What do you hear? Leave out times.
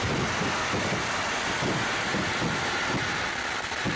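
Kerala temple fireworks (vedikkettu) in a continuous barrage: countless firecrackers bursting in rapid, overlapping bangs with no break.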